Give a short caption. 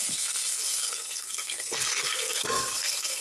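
Food frying in hot oil in a steel pot.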